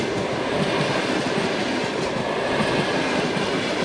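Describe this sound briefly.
A TEP70 diesel passenger locomotive passes at speed with its train.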